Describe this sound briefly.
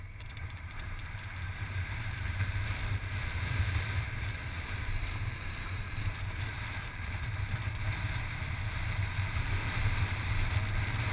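Wind rushing over an action camera's microphone as a mountain bike rolls fast downhill on loose gravel, with tyre and rattle noise and a few sharp knocks.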